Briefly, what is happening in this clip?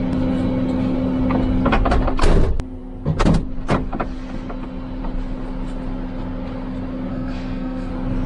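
Truck cab door sounds.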